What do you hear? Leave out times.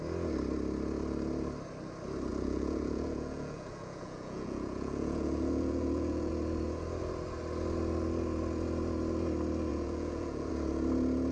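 Aprilia RX125 motorcycle engine running on the ride, its revs rising and falling.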